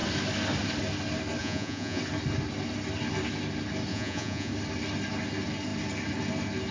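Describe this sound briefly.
Beko WTK104121W front-loading washing machine on a quick rinse: a steady motor hum as the drum turns the laundry.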